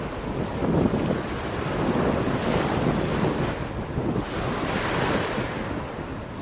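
Small waves breaking and washing up a gravelly sand beach, rising and falling in surges a few seconds apart, with wind buffeting the microphone.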